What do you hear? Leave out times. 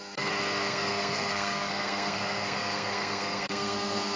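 Stationary woodworking planing machines, a jointer and a thickness planer, running with a steady motor hum as a wooden board is planed.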